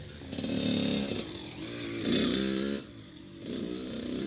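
Kawasaki dirt bike engine revving up and easing off several times as it is ridden, with the engine note dropping back about three seconds in before picking up again.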